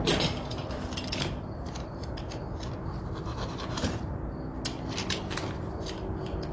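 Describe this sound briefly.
Packaging being opened and handled by hand: scratching, rubbing and scattered small clicks.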